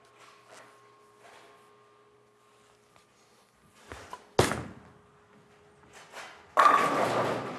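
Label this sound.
bowling ball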